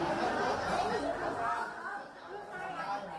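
Several people talking at once: indoor chatter of a small gathering, with no single voice clear.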